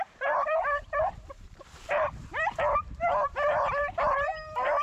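A pack of rabbit-hunting dogs giving tongue: many short, overlapping yelping cries on the rabbit's trail, with a brief lull just past a second in.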